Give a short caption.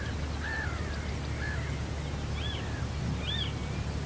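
Birds calling on an estuary shore: about a dozen short, arching cries scattered through, over a faint, steady low hum.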